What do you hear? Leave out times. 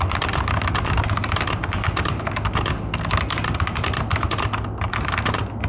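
Fast, continuous touch-typing on a CPSTECH CT980 96% mechanical keyboard with linear red switches: a steady stream of keystroke clacks. The stabilized larger keys are clearly heard over the quieter switches.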